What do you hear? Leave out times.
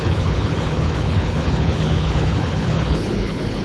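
Steady low rumble of vehicle traffic.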